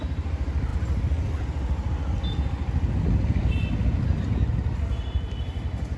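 Motorcycle engine running steadily at low speed, with low rumble of wind on the microphone. A few faint, short high-pitched tones come and go in the middle.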